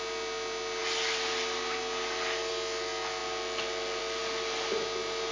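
A steady electrical hum with a faint hiss that swells briefly a couple of times.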